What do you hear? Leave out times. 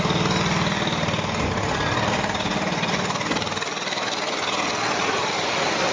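A small go-kart engine running loud as the kart rides around the wooden wall of a Wall of Death motordrome.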